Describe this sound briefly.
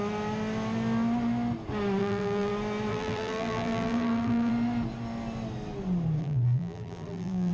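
Race car engine heard from inside the cockpit, held at high revs through a lap.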